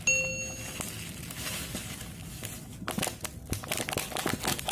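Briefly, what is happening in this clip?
Plastic sachet of temulawak drink powder crinkling as it is shaken and tapped to empty the powder into a mug.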